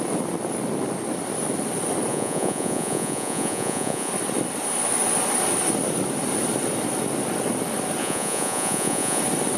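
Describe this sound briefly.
Jet engines of taxiing airliners running at low power: a steady rush with a thin high whine.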